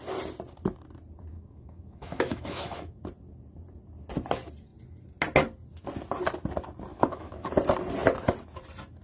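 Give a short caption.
A cardboard trading-card box is opened and handled with irregular scraping and rustling.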